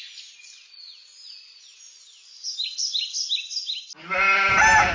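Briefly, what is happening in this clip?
Songbirds chirping and singing, a dense run of short high notes.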